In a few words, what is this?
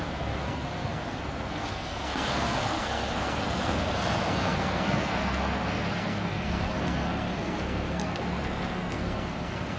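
ocean waves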